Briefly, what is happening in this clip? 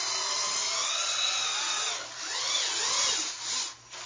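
Electric motor and drivetrain of a Duratrax Evader RC truck whining as it spins repeated donuts on wet pavement.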